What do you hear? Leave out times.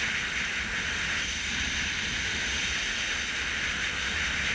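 Motorcycle riding along at speed: a steady rush of wind and engine noise from a camera mounted on the moving bike.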